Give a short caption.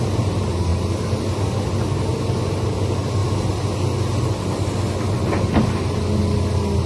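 Tracked hydraulic excavator's diesel engine running steadily as the machine swings and digs. A few sharp knocks.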